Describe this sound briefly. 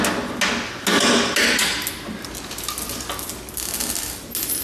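Small metal hardware clinking and rattling: screws, lock washers and nuts handled and fitted by hand inside the metal cabinet of a bulk candy vending machine. The sound comes as irregular bunches of clicks and taps.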